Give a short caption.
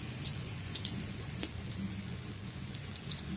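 Rainwater dripping close by: quiet, irregular sharp drips throughout.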